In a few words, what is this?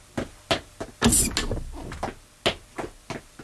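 knocks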